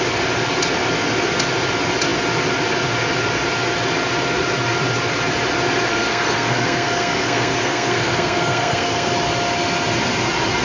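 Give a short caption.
Gas forge's electric blower running steadily with a constant whine.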